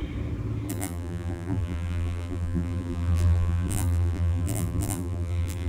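Scattered clicks of computer keyboard keys, some in quick pairs, over a low steady hum.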